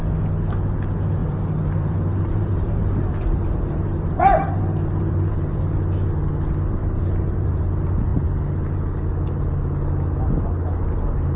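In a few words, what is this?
engine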